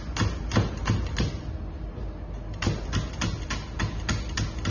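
Chinese cleaver slicing green bird's-eye chilies into rings on a thick wooden chopping block: a steady run of knife knocks on the wood, about three a second. The knocks pause for about a second around the middle, then resume a little faster.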